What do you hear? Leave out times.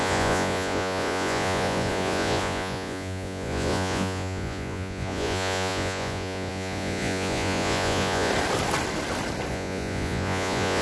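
Small sea waves washing over a rocky shoreline.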